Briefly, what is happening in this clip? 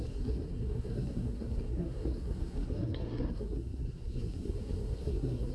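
Mountain bike rolling fast down a dirt singletrack, heard as a steady, dull rumble of tyres and frame chatter mixed with wind buffeting the action camera's microphone.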